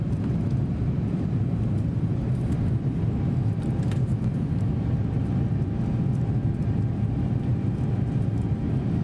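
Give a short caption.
Steady cabin noise of an Airbus A350-900 in its climb, a low drone from its Rolls-Royce Trent XWB engines and the airflow.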